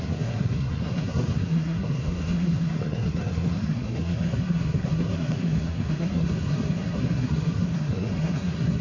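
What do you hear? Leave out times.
Kansas City Southern freight train of grain hopper cars rolling past a grade crossing, heard from inside a car.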